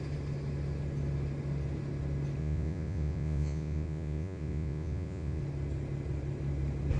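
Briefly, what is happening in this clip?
Cummins ISL diesel and ZF six-speed automatic of a 2010 Nova Bus LFS heard from inside the bus, running under way.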